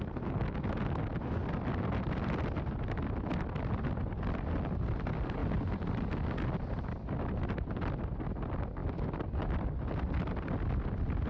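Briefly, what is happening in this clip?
Loud wind buffeting the microphone, mixed with rough surf breaking against a seawall and washing across the promenade.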